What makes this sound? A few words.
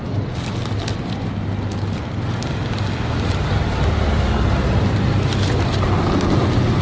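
street traffic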